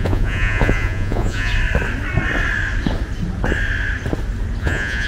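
Crows cawing repeatedly: a series of about six harsh caws, each under a second long.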